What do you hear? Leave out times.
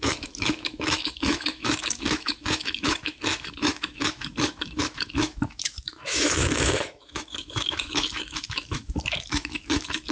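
Close-miked eating: rapid crunchy chewing of pickled yellow radish.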